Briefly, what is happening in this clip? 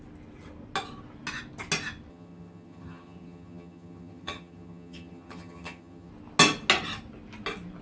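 Spoons clinking and scraping against plates of rice and stew while eating, in scattered sharp clicks.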